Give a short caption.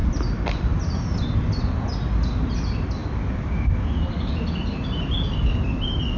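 Songbirds in the trees.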